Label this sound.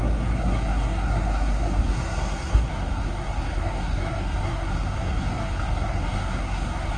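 heavy machinery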